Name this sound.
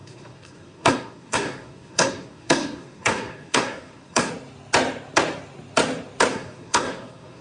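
hammer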